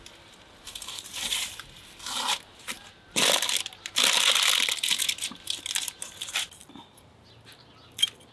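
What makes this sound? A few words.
aluminium foil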